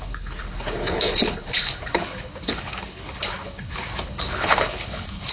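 A hand mixing raw mutton pieces with sliced onions, green chillies, turmeric and ginger-garlic paste in an aluminium pot: irregular squelching and rustling of the onion layers and meat.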